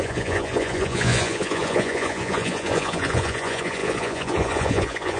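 Sea water lapping and sloshing against the side of a small boat, a steady wash of water noise, with a brief louder hiss about a second in.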